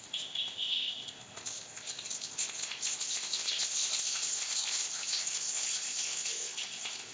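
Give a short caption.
Stuffed green capsicums sizzling and crackling in hot oil in an iron kadhai as they are set in one by one.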